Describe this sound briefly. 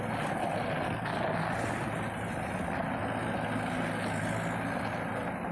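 Gehl 5640 skid steer loader's remanufactured diesel engine running steadily while the machine drives and turns.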